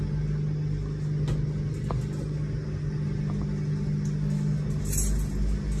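2008 Schindler traction elevator in motion, heard from inside the car: a steady low hum over a rumble.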